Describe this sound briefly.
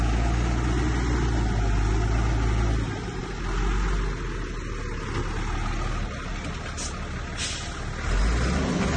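Heavy diesel earthmoving machinery working, its engine rumbling and swelling under changing load. Several short, sharp hissing bursts cut through it over the span.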